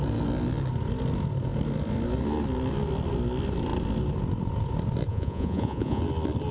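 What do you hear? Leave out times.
A 2015 Husqvarna TE125 125cc two-stroke dirt bike engine, heard on board, revving hard with its pitch rising and falling again and again through throttle changes and gear shifts.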